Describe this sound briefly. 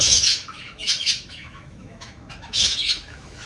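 Guinea pig chewing a fresh green bean.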